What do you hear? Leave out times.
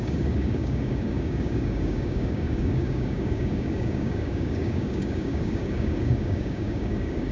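A car driving, heard from inside the cabin: a steady low rumble of engine and road noise.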